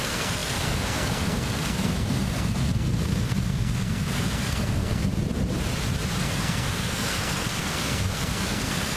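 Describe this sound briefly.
Thunderstorm: a steady rush of heavy rain and wind buffeting the microphone.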